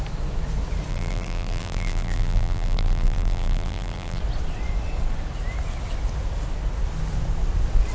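Wind rumbling on the microphone, with faint bird chirps now and then.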